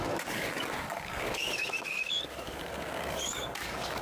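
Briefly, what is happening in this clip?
Skateboard wheels rolling on a concrete skatepark surface, with several sharp clacks and knocks of the board.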